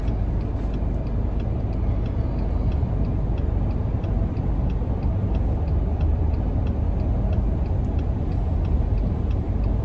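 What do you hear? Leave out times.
Car cabin rumble while the car idles at a traffic light, with a turn-signal indicator ticking steadily.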